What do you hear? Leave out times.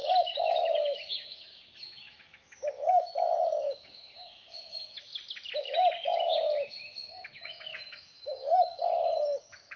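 Birdsong.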